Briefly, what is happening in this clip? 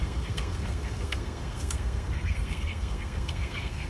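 Birds chirping intermittently in the background over a low steady outdoor rumble, with scattered small clicks and crackles from leaves being handled.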